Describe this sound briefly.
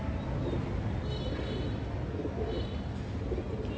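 A flock of racing pigeons cooing repeatedly as they feed.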